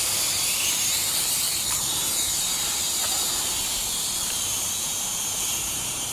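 Syma X5H quadcopter's motors and propellers whirring, heard as a steady high hiss with faint wavering pitch. The motors are working hard to lift the added weight of a keychain camera.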